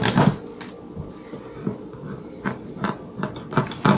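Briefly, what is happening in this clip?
Wooden beer crate being opened by hand: scattered sharp clicks and knocks from the lid and its metal latch.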